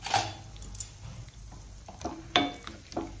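Metal spoon knocking and scraping against a non-stick wok while stirring cashews and raisins in ghee, with a few separate light clicks, the sharpest two near the end.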